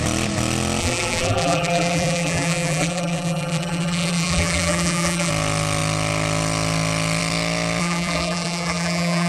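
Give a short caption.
A pulling garden tractor's engine running hard under load as it drags a weight sled down the track.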